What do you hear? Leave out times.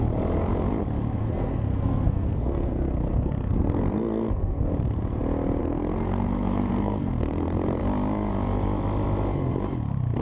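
2010 Yamaha YZ450F four-stroke single-cylinder engine in a three-wheeler conversion, revving up and down as it is ridden hard, its pitch repeatedly rising under throttle and falling away when the throttle is rolled off.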